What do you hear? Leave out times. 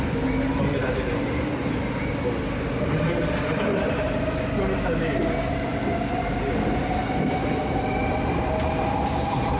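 Kawasaki-built C151A metro train pulling away and accelerating, heard from inside the carriage.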